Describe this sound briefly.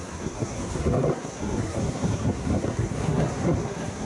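Loud rumbling wind noise buffeting the microphone, over the irregular muffled thuds of a horse cantering and jumping on an arena's sand surface.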